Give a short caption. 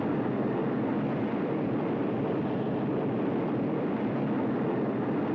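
Rocket motors of ballistic missiles lifting off: a loud, continuous rushing roar. Its tone shifts abruptly at several points.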